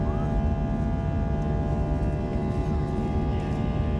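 Airbus airliner's jet engines at climb power just after takeoff, heard inside the cabin: a steady loud rumble with several steady whining tones over it.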